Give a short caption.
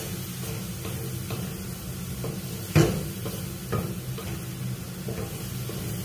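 Ampalaya (bitter gourd) frying in a pan with a steady sizzle while a wooden spatula stirs it, scraping the pan.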